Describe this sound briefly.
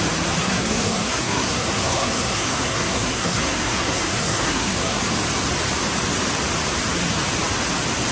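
Steady rush of river rapids: an even, unbroken wash of water noise.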